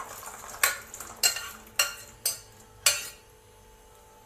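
Stainless steel spoon clinking against a steel pressure cooker and bowl as cooked chickpeas are scooped out: about five sharp clinks over the first three seconds.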